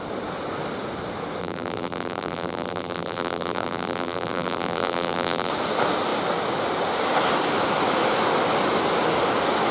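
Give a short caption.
Ocean surf breaking continuously on a rocky shore and sandbar, a dense steady rush that grows gradually louder.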